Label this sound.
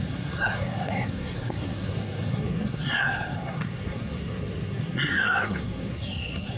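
cat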